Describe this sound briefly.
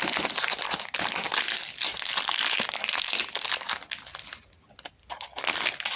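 Plastic Snickers bar wrapper crinkling and tearing as it is handled, cut and peeled off the bar.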